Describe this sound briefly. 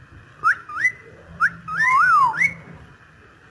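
Cockatiel whistling.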